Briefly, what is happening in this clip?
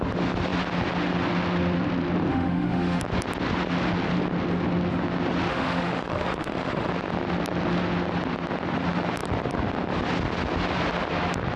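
Large fireworks display going off continuously: dense crackling and popping of bursting shells over a constant rumble.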